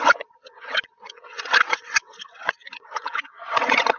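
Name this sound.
plastic toys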